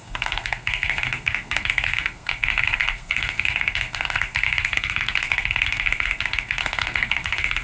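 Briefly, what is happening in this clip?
Fast typing on a mechanical keyboard fitted with Aflion Thunder heavy tactile switches: a steady clatter of keystrokes.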